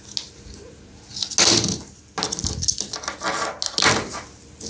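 Alexandrine parakeet biting and chewing a Samsung smartphone: its beak clicks and scrapes on the phone's casing, with two sharp cracks, about one and a half seconds in and again near four seconds.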